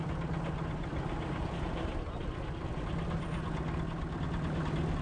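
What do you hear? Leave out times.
Case steam traction engine running steadily under load, belted to a portable sawmill: a continuous mechanical running sound with a steady low hum.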